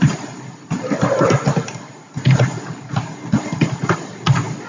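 Computer keyboard being typed on: runs of short key clicks with brief pauses between them.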